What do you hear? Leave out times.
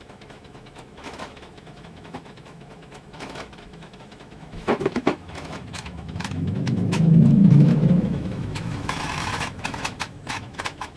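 Scattered clicks and knocks of plastic parts as the opened-up Epson L120 inkjet printer's mechanism is handled.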